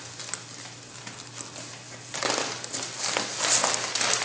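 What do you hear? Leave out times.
Handling noise from a backpack's top lid being unbuckled and lifted off.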